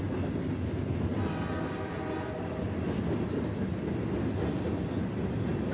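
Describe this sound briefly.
A railroad crossing bell is ringing as a diesel-hauled freight train approaches. The locomotive's horn sounds five blasts.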